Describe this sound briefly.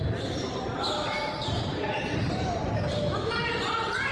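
Live basketball game in a large, echoing gym: a basketball bouncing on the hardwood floor among overlapping shouts and chatter from players, coaches and spectators.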